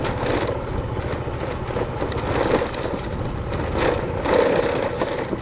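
Motorcycle engine running steadily while riding along a rough, unfinished road, with road noise and scattered short knocks from bumps.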